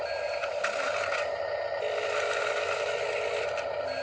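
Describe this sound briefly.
Radio-controlled Huina model construction machines working gravel: a steady electric motor whine with pebbles scraping and clattering over it, and short high beeps that repeat at intervals.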